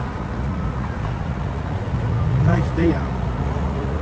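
Steady low rumble of road traffic, with a brief voice sound about three quarters of the way in.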